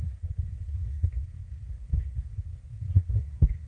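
Irregular low thumps over a low rumble, with a few faint short high ticks; the sharpest thumps come near the end.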